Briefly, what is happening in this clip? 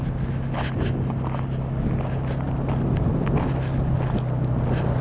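Side-by-side utility vehicle's engine running at a steady pitch, growing louder as it approaches.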